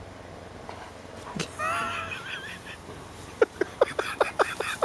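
A person laughing: a high, wavering vocal sound about two seconds in, then a quick run of short breathy laugh pulses, about six a second, near the end.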